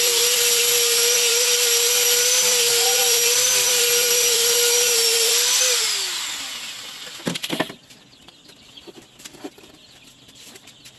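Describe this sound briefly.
Electric angle grinder with an abrasive disc sanding a wooden slat.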